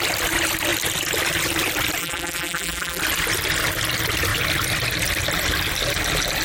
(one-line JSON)
{"title": "Nogent-le-Roi, France - Vacheresses small stream", "date": "2017-12-26 17:45:00", "description": "The very small stream called Ruisseau de Vacheresses-Les-Basses, a bucolic place in the center of a small village.", "latitude": "48.62", "longitude": "1.53", "altitude": "100", "timezone": "Europe/Paris"}